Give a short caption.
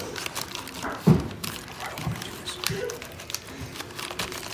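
The plastic film of a sealed military ration accessory packet crinkling and tearing as it is cut open with a pocketknife and pulled apart by hand, in a run of irregular crackles.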